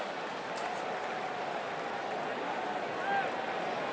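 Steady crowd murmur at a ballpark, with a voice in the crowd calling out briefly about three seconds in.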